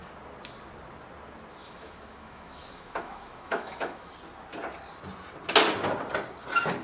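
A few sharp clicks, then clattering knocks and scrapes near the end as the TV's stand is worked loose and lifted off the set.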